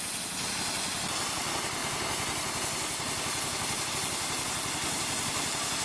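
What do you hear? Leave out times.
Road-marking equipment running steadily: an engine drone with a continuous hiss from a gas-fired heat lance burning against the road surface.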